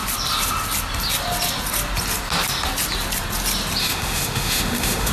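Bare hands pressing and smoothing raw ground-meat kebab mixture across a round metal baking tray, a quiet soft patting and smearing, with one sharp tap about two seconds in.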